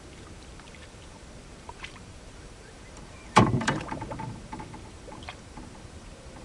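Water lapping and sloshing around a landing net in shallow lake water, then a sudden loud splash about three seconds in that fades over about a second, as the landed carp thrashes in the net.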